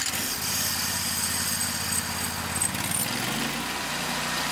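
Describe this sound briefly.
Gas engine of a Hud-Son HFE-36 portable band sawmill running and driving the band blade through a log.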